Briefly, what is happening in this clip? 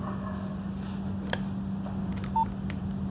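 Mobile phone key-press beeps.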